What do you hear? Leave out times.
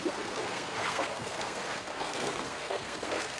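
River water rushing steadily, with a few faint splashes and knocks.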